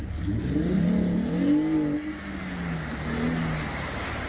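Jeep engine revving as it drives into deep floodwater, its pitch rising then falling about two seconds in, over a steady low rumble and the splash and rush of water pushed aside.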